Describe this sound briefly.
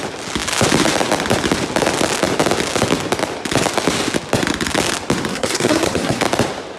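Aerial fireworks going off in rapid succession.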